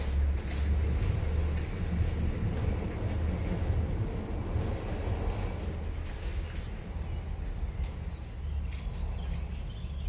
Common countryside birds_Train arrival and departure_Masterstation working on the bell
Bugeat, France, 14 April